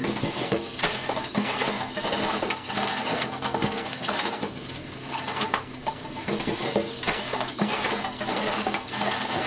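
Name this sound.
dump truck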